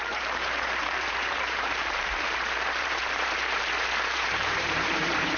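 Sitcom studio audience applauding, a steady, dense clapping that starts abruptly and holds throughout, over a faint low hum.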